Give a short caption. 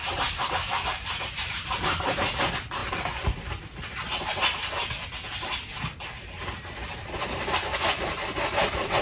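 Paintbrush bristles scrubbing paint onto a stretched canvas: faint, continuous rubbing and scratching, stroke after stroke.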